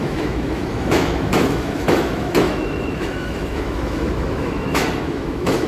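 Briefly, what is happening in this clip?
R62A New York City subway train pulling into the station.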